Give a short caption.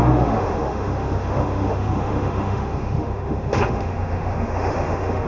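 Honda four-stroke outboard motor being started: two short beeps over a steady buzzing tone as the key is switched on.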